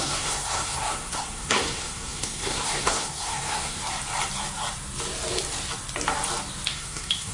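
Cumin and black mustard seeds sizzling in hot sunflower oil in a nonstick pan while a wooden spatula stirs and scrapes through them. Scattered crackling pops come more often near the end as the seeds begin to pop, the sign that the oil is hot enough to temper the whole spices.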